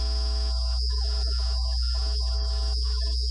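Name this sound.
electrical hum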